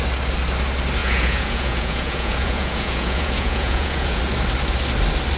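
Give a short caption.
Heavy rain falling on a moving car, over a steady low rumble of tyres and engine.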